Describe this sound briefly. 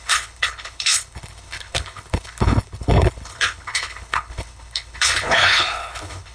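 Metal parts of a gas blowback airsoft rifle clicking and clinking as the barrel is taken off.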